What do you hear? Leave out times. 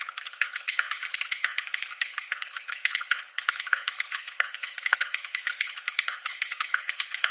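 Fast, continuous typing on a mechanical keyboard, a dense run of overlapping key clacks.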